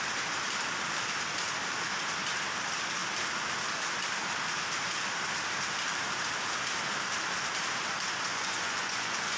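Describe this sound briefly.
Powerlooms running: a dense, steady mechanical clatter that doesn't let up.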